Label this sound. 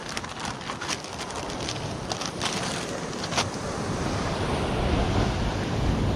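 plastic packet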